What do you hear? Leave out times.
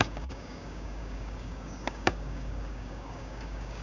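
Steady outdoor background hiss with faint insect buzzing, broken by three sharp clicks.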